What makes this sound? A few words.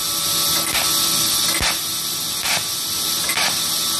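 welding arc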